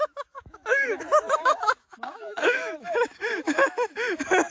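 Several young men's voices laughing and shouting excitedly, high-pitched and overlapping, with a short break about two seconds in.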